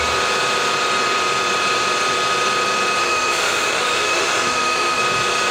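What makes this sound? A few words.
milling machine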